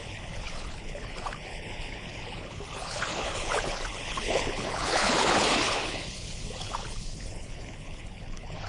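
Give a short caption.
Small waves lapping and washing up onto a sandy shore from calm, shallow water.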